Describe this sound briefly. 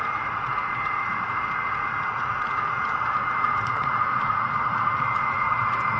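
H0-scale model freight train rolling slowly along the track, propelled by a model ÖBB 2043 diesel locomotive. The locomotive's electric motor and gears give a steady whine, and the wagon wheels make faint irregular clicks over the rail joints.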